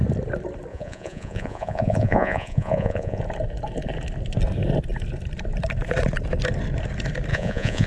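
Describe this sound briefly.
Underwater sound picked up by a diver's action camera: a steady low rumble of water with scattered clicks and crackles.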